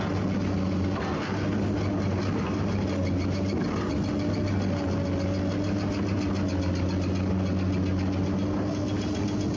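A 20-ton-class hydraulic excavator's diesel engine running steadily at working revs, heard from the operator's cab, with a steady hydraulic hum and a fast, even ticking, as the bucket digs into broken limestone and swings.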